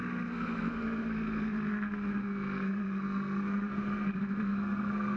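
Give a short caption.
Aprilia RSV4's V4 engine running hard at speed, heard from on board over heavy wind rush.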